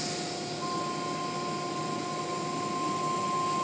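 Automatic car wash tunnel machinery running steadily, a hiss of spray and motor noise heard through the viewing-window glass, with a steady whine joining about a second in.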